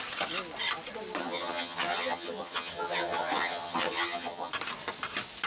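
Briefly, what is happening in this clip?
Metal spatulas scraping and clacking on a flat iron griddle as fried rice is chopped and tossed, over a steady sizzle.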